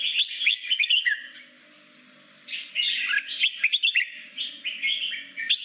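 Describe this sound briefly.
Red-whiskered bulbul singing: short, fast warbled phrases one after another with brief pauses, some ending in a quick downward note.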